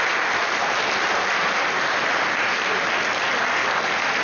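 Audience applauding: a steady, dense wash of clapping.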